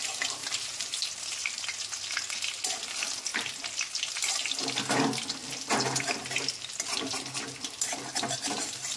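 Battered chicken leg pieces frying in hot oil: a steady sizzle with many short crackling pops.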